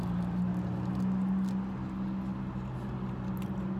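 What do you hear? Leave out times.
Close-up chewing of a rotisserie chicken wing with the mouth closed: small wet clicks and smacks over a steady low hum.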